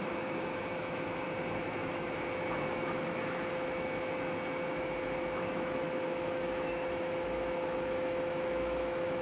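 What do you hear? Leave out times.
Hydraulic static pile driver running during a crane slewing test: a steady machine hum with a constant two-tone whine, typical of its hydraulic pump and drive.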